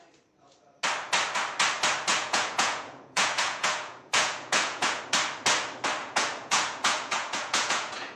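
Hammer striking a steel sheet on the floor in rapid, ringing blows of about four a second. The blows come in three runs with brief pauses about three and four seconds in.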